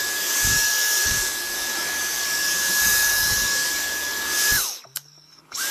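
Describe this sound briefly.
Dyson V10 Animal cordless stick vacuum running with a steady whine and hiss, with occasional low knocks.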